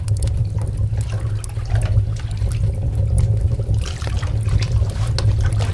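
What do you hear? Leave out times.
Water in a bathtub gently trickling and splashing, with scattered small drips over a steady low rumble.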